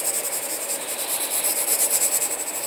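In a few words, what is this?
pencil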